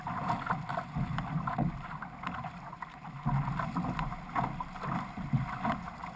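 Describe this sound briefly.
Water rushing and splashing along an OC6 outrigger canoe's hull and ama as the crew paddles through chop, with the splash of paddle strokes entering the water.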